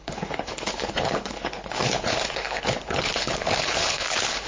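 Gift wrapping crinkling and rustling in irregular bursts as a present is unwrapped by hand.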